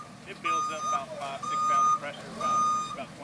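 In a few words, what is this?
reversing alarm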